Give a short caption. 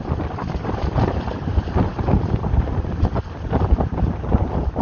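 Wind buffeting the microphone, an uneven low rumble that surges in short gusts.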